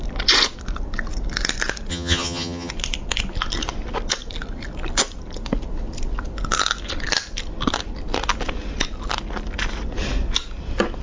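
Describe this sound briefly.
Close-miked eating of soy-marinated raw crab: biting and crunching through shell, chewing and sucking out the meat and roe.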